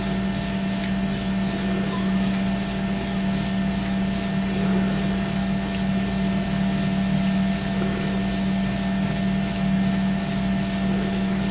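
Motorized treadmill running at a steady speed: an even low motor hum with a constant hiss of the moving belt.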